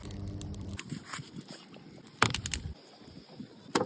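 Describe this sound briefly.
Scattered knocks and clatter from hands at work: firewood set down on rocks and a whole piglet handled on a wooden picnic table, over a low outdoor hiss.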